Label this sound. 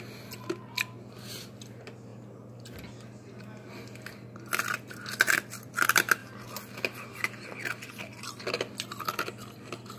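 ice chewing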